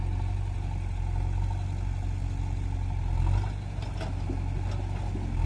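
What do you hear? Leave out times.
Diesel engines of an Eicher 551 farm tractor and a JCB backhoe loader running steadily, the loader working its arm.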